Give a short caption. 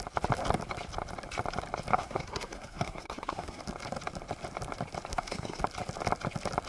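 Siberian husky walking on a wooden boardwalk: a fast, continuous clatter of paws and claws on the boards, picked up close by a camera strapped to its back, mixed with the rubbing and knocking of the mount against the dog's fur and harness.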